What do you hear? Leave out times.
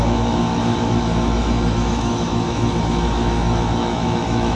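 Steady machine hum: an even, unbroken drone with a low buzz and a layer of noise over it.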